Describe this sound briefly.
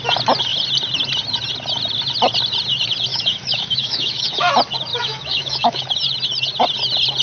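A flock of young chicks peeping continuously, many rapid high chirps overlapping, with scattered short taps as they peck at a feeding trough.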